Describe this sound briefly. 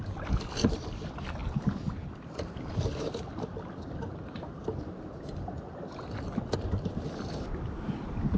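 Water lapping against shoreline rocks under a steady wind haze, with scattered small taps and scrapes as a hand feels about in a crack between concrete and an old timber post.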